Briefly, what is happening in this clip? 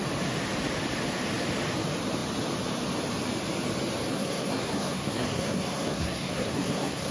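Rain-swollen rocky cascade rushing and splashing into a pool.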